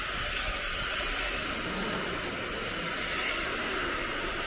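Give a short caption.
A train passing on the line, a steady rumble of wheels on rail.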